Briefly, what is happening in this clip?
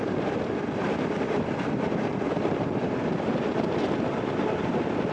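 ER2T electric train running on the rails with a steady rumble and wheel noise, and a whine from its traction motors and gearing that rises slowly in pitch as it gathers speed.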